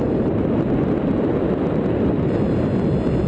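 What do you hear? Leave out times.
Wind buffeting a paraglider's harness-mounted camera microphone in flight: a loud, steady low rumble.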